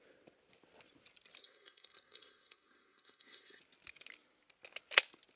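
Rustling and crinkling handling noise from a moving airsoft player's gear and clothing, with one sharp crack about four and a half seconds in.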